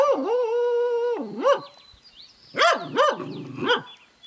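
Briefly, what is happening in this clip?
Pembroke Welsh Corgi giving about eight drawn-out, howling barks.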